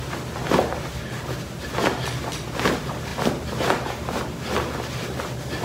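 A faint series of short swishes, about one to two a second, from the sleeves of a martial-arts uniform as a man throws alternating blocks and punches.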